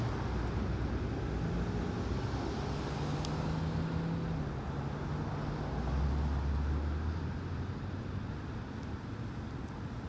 Rose Garden, Allentown, PA, USA - Tilghman & Ott
I recorded this on the corner of Tilghman and Ott with a Sony. There is heavy traffic in this area especially this early on a weekday.